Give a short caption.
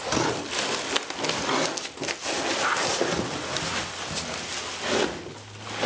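Cardboard box and white packing material being handled: steady rustling, crinkling and scraping with small knocks, as an old cylinder head is set into the box and packed around.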